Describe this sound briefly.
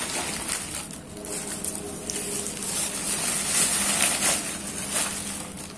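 Newspaper wrapping rustling and crinkling as hands open a packet of flatbread, in uneven bursts.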